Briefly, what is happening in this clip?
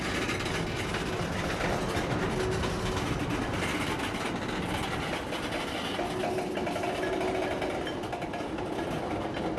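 Freight train's boxcars and tank cars rolling past close by: a steady rumble and clatter of steel wheels on the rails.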